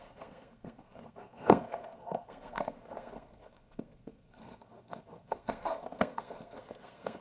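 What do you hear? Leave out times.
Cardboard shipping box and its packaging being handled and torn open: scraping, tearing and crinkling.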